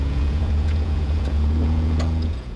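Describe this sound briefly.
Jeep Wrangler JK's engine pulling steadily under load as the Jeep crawls up a steep dirt mound.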